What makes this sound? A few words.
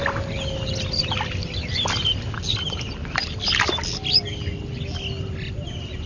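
mud digging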